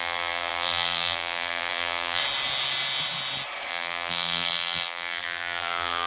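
Corded electric angle grinder starting up and running at speed, its disc grinding into a metal tabletop in three short spells, then winding down with a falling whine near the end.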